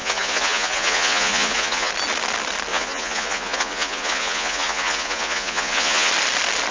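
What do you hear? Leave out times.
Rain falling on the bivvy canopy and the ground around it.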